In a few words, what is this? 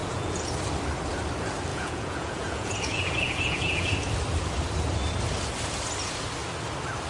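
background noise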